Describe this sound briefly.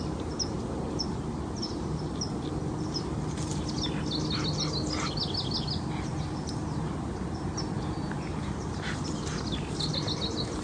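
Small birds chirping in short repeated trills, on and off, over a steady low hum.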